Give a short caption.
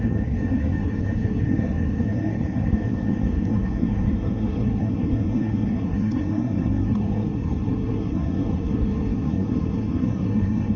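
Airbus A330-300 jet engine at climb power, heard inside the cabin: a loud, steady low rumble and hum with a thin, steady whine above it that doesn't change.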